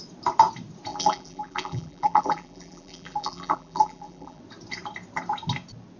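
Water splashing and dripping into a stainless steel sink as a paintbrush is rinsed under a thin tap stream and its bristles are worked between the fingers: irregular small splashes and drips that stop about five and a half seconds in.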